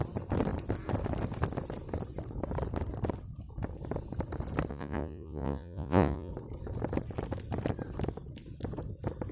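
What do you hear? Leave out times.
Bicycle ridden over a bumpy dirt trail: wind rumbles on the handlebar-mounted microphone, with irregular knocks and rattles from the bike jolting over the ground.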